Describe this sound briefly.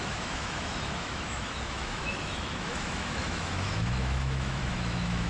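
Outdoor seafront ambience.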